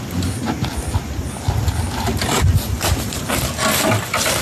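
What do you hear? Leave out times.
A wire-and-pole farm gate being unhooked and dragged open by hand: scattered knocks and rattles.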